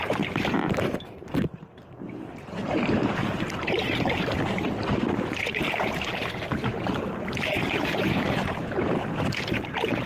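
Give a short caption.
Choppy lake water lapping and splashing against the hull of an inflatable kayak, with wind noise, in a steady irregular wash.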